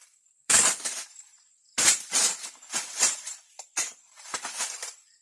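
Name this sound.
leaf raking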